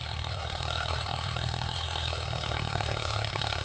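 Swaraj 963 tractor's diesel engine running steadily at working pace as the tractor drives across the field, a low even hum.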